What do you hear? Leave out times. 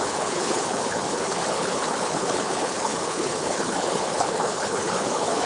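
Shallow rocky stream babbling over stones and small rapids, a steady rush of running water.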